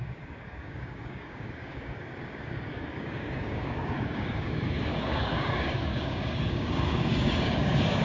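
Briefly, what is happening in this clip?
Boeing 737 airliner's jet engines on landing approach, growing steadily louder as it comes in low overhead.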